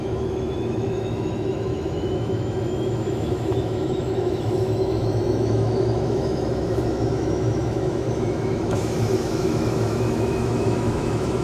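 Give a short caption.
MD 500-series light helicopter's turboshaft engine running up on the ground.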